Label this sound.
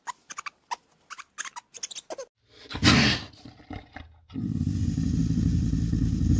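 lemur, caracal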